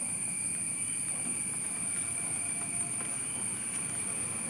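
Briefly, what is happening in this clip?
Steady high-pitched insect drone, like crickets or cicadas chirring in garden vegetation.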